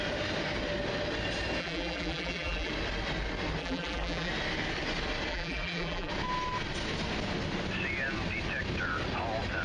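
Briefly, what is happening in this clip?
Freight train's tank cars rolling past, a steady rumble and rattle of wheels on rail.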